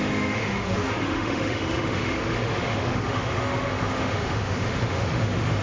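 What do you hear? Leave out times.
Race car engine heard from inside the cabin under hard acceleration on track.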